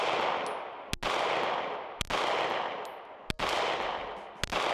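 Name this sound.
pistol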